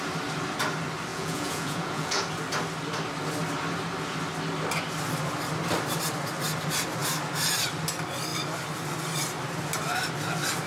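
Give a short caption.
Metal spatula scraping and tapping on a dosa griddle over a steady low kitchen hum.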